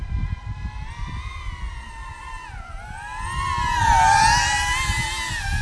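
DJI Avata ducted-propeller FPV drone flying, its propellers giving a high buzzing whine that changes pitch as the throttle changes. The pitch dips about three seconds in, then the sound swells to its loudest about four seconds in before settling.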